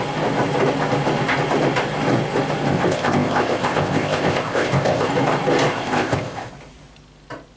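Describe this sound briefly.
Whirlpool Primo 1406 UM front-loading washing machine tumbling wet laundry during a rinse: the drum motor starts with a hum.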